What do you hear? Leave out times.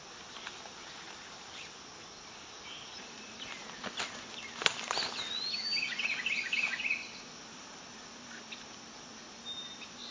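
Woodland ambience.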